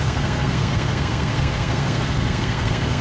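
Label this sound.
heavy machinery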